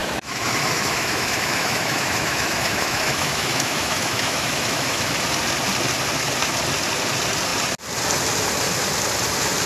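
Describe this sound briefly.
A small rocky stream and its little cascades rushing and splashing over boulders, a steady watery noise.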